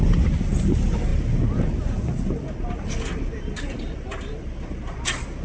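Outdoor street ambience: a steady low rumble of wind on the microphone with a few faint clicks scattered through it, after a brief dropout near the start.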